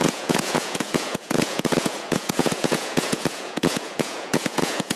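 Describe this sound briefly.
Two Gorilla Warfare fireworks cakes firing together as a finale.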